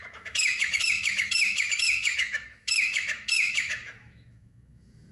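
Caged grey francolin (teetar) hen calling: a loud run of harsh, rapidly repeated notes lasting about three seconds, a short break, then a second, shorter run.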